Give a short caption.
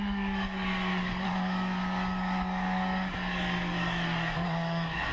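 2008 Yamaha YZF-R6's 600 cc inline-four engine running hard at high revs, heard from onboard with wind rushing past.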